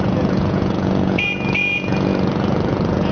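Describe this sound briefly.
A crawler bulldozer's diesel engine running steadily.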